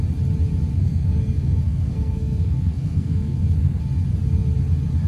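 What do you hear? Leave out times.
Steady low rumble inside the passenger cabin of an Airbus A350-900 sitting on the runway with its engines running.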